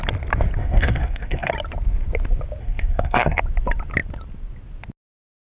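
Lake water sloshing and splashing around a camera dipped just under the surface, with many irregular knocks and clicks from handling. The sound cuts off abruptly about four and a half seconds in.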